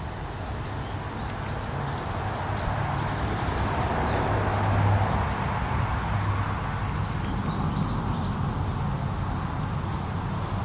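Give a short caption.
Outdoor pond-side ambience.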